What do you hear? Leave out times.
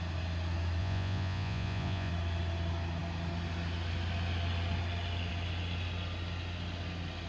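Cargo truck's diesel engine pulling slowly up a steep climb.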